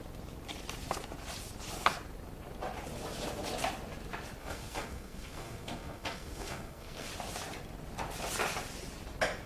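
Paper rustling and crinkling as a fold-out CD lyric booklet is pulled out and unfolded by hand, with a sharp click about two seconds in and a louder rustle near the end.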